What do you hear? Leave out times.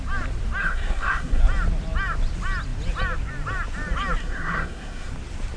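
A crow cawing.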